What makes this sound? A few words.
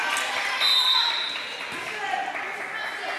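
whistle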